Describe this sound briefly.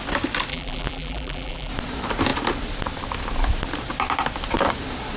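Plastic action figures and their packaging tray being handled and snipped free with side cutters.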